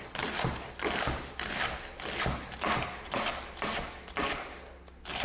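Kitchen knife slicing endive into rounds on a wooden cutting board: a crisp cut through the leaves and a knock on the board, repeated about two to three times a second, with a short pause near the end.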